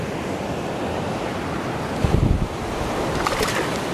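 Steady rush of river water flowing over a low dam's spillway and through the shallows, with a brief low thump of wind or handling on the microphone about halfway through and a few light splashes soon after.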